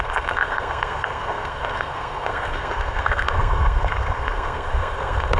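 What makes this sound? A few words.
goose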